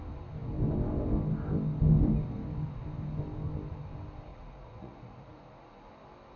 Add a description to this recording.
small mikrophones in the metallic horizontal tube. plays of winds